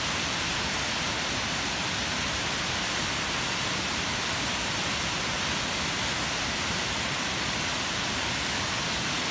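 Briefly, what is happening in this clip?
Water pouring over a curved concrete dam spillway and falling into the river below: a steady, unchanging rush.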